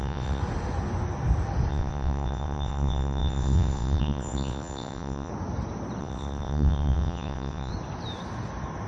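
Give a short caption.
Outdoor ambience while waiting at a railroad crossing.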